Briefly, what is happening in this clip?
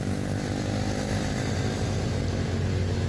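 Traffic passing on a narrow road.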